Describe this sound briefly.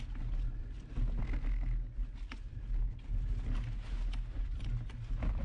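Mountain bike rolling down a leaf-covered dirt singletrack: a steady low rumble of wind and tyre noise on the mounted camera, with the bike clattering in irregular knocks and rattles as it goes over roots and rocks.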